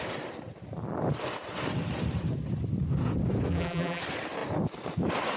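Snowboard edges carving across groomed snow, a scraping hiss that swells with each turn, about one every two seconds, with wind buffeting the microphone.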